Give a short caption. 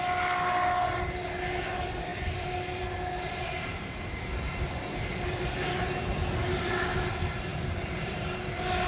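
RAH-66 Comanche helicopter running on the runway, its main rotor and twin turboshaft engines making a steady whine over the rotor chop as it lifts into a low hover.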